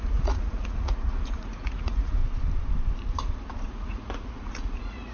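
Eating sounds close to the microphone: chewing, with scattered sharp clicks of a metal fork and spoon against a bowl, over a steady low rumble. A brief high chirp sounds near the end.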